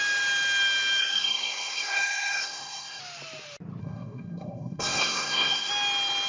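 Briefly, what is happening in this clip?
A hand-held electric disc sander sanding a wooden panel frame, its motor hum wavering in pitch under hand pressure.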